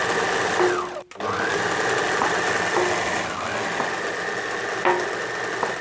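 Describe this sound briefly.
Four-thread overlocker (serger) running steadily as it overlocks the edge of a woven runner.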